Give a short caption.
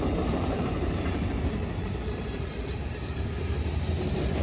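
Freight cars of a CSX manifest train rolling past a grade crossing.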